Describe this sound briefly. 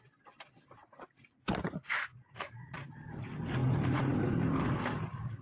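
Black plastic bubble wrap being cut and pulled off a package.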